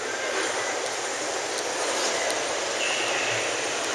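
Steady, even hiss of background noise in a large exhibition hall, like air handling, with a brief faint high tone about three seconds in.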